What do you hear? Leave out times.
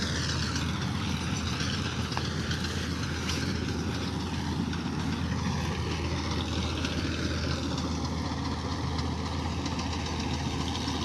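Combine harvester engine running steadily, a constant low hum with a noisy wash of machinery over it.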